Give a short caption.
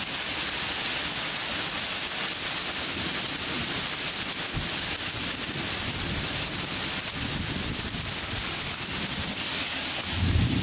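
Heavy thunderstorm rain pouring steadily, a loud, even hiss.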